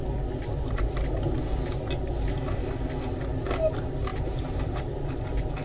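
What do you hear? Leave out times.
A person chewing a mouthful of sandwich, with soft scattered mouth clicks and a couple of slightly louder ticks, over a steady low room hum.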